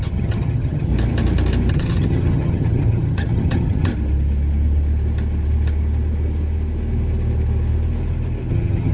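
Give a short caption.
Motorized outrigger fishing boat's engine running loud and steady.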